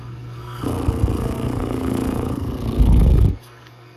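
A person's drawn-out, raspy, snore-like vocal sound, like a groan, for about three seconds, ending in a louder, deeper burst just before it cuts off, over a steady low fan hum.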